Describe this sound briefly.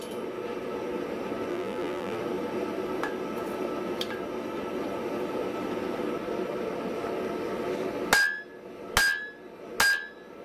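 Hand hammer striking a hot wrought-iron hammer blank on the anvil.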